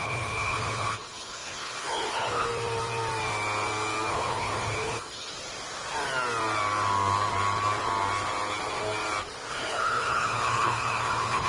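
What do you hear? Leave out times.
Electric angle grinder working across the face of a wooden slab. Its motor whine sags in pitch each time the disc is pressed into the wood and recovers as the pressure eases, several times over.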